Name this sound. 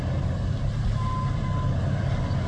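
truck engine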